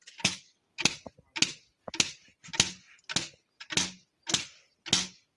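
A hand cotton-carder's bow having its string struck with a wooden mallet. It gives sharp twanging strokes in a steady rhythm, about one every 0.6 seconds.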